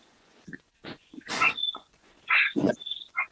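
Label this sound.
bird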